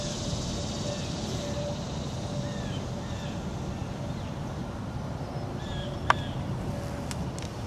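Outdoor riverside ambience: a steady background hiss with a few faint, short bird chirps. A single sharp click comes about six seconds in, with two softer clicks about a second later.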